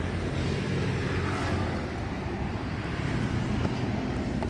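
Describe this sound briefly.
Yamaha Sniper 155's single-cylinder engine idling steadily through an MVR1 fully adjustable aftermarket muffler.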